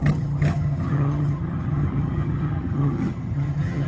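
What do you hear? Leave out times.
Enduro dirt bike engines, revved up and down in short throttle bursts as riders pick their way down a steep dirt track.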